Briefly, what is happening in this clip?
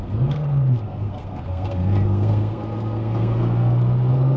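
Honda Integra Type R's B18C four-cylinder VTEC engine heard from inside the cabin while driving.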